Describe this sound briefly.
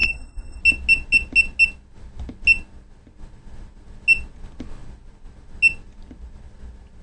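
Key-press beeps from a FNIRSI LC1020E handheld LCR meter, each one confirming a button press while its settings are changed. There are about eleven short high beeps: single ones.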